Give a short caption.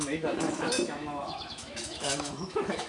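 People talking, with light clinks of a metal spoon against ceramic and enamel bowls as food is served.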